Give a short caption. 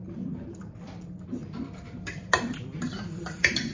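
Forks clinking and scraping against dinner plates while two people eat.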